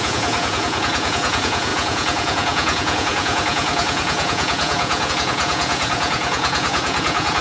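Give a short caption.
Stationary diesel engine running steadily at a fast even beat, driving a sawmill's circular saw as a waru log is cut into planks. A steady high tone and a hiss from the cutting ride over the engine and change in strength a few times.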